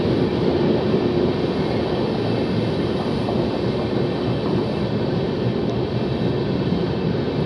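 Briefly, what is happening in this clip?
Indian Railways LHB passenger coaches rolling past a platform, with a steady rumble and clatter of steel wheels on the rails.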